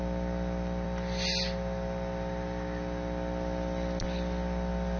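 Steady electrical mains hum on the sound system, with a brief soft rustle about one and a half seconds in and a single sharp click about four seconds in.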